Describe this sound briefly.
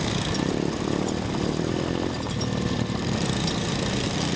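Small 110cc single-cylinder four-stroke off-road engines, a kids' ATV and a pit bike, running while being ridden. Their pitch rises and falls repeatedly with the throttle.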